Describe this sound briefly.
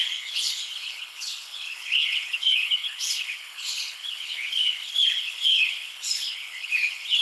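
Outdoor birdsong: a dense run of short, high chirps from several birds.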